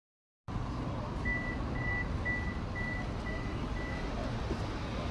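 Six short, even, high beeps, about two a second, over the steady rumble of a tram interior: a tram's door warning signal at a stop. The sound cuts in abruptly under a second in, after dead silence.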